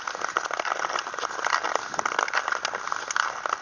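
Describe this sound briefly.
Ice skate blades scraping and crackling over natural ice as the skater strokes along, a continuous gritty hiss.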